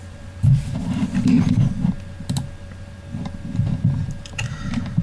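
Scattered clicks of a computer keyboard and mouse, with a short run of key presses about one and a half seconds in.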